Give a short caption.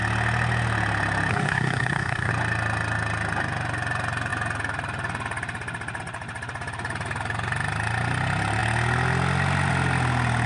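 Swaraj 735 FE tractor's three-cylinder diesel engine working under load as it pulls a fully loaded trolley, its revs rising and falling.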